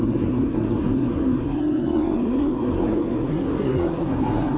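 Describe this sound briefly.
Pure stock V8 race car engine heard on board, running hard on a dirt oval.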